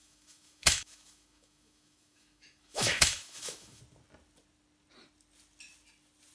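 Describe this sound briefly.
A thin black plastic bag crackling in short, sharp bursts as cats swat and paw at it.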